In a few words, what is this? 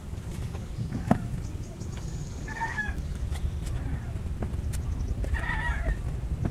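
chicken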